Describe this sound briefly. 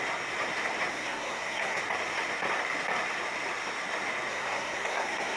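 Heritage steam train running along the line, its wheels clicking and knocking irregularly over the rail joints over a steady running noise and a faint steady high whine.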